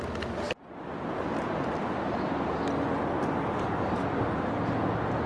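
Steady outdoor background noise, a continuous rush with a low hum. It cuts out sharply for a moment less than a second in, then returns.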